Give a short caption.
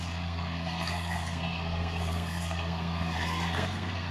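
John Deere 6620 tractor's six-cylinder diesel running under load as it pulls a Claas Rollant 255 round baler along a windrow, the engine hum and the baler's steady whine growing louder as the machine approaches.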